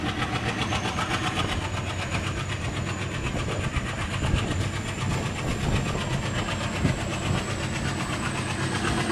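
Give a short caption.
ALCO WDM-3A diesel locomotive running steadily with a train in motion, its 16-cylinder engine sound mixed with wheel and rail noise.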